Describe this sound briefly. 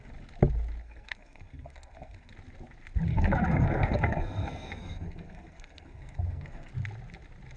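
Scuba diver breathing through a regulator underwater.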